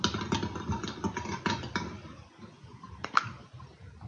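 Draw balls clicking against each other and against a glass bowl as a hand stirs them: a quick, irregular run of light clicks, then one sharper click near the end.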